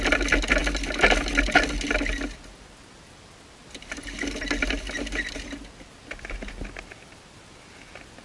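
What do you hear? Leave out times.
Pocket gopher running on a plastic exercise wheel: a rapid pattering rattle of paws and the spinning plastic wheel. It comes in several bouts with short pauses between.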